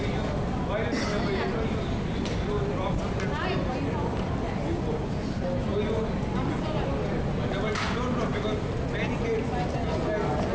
Newark Airport, USA - Newark Airport
airport terminal Newark
NJ, USA, November 2008